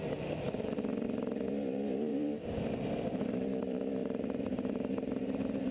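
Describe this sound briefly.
Dirt bike engine running under load, its pitch rising and falling over and over as the throttle is worked, with a few brief drop-offs where the engine note dips before picking up again.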